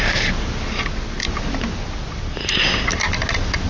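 LEGO plastic pieces clicking and scraping as fingers push a small piece into a brick build: a few scattered clicks, then a quick run of clicks near the end.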